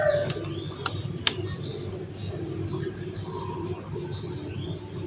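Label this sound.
rooster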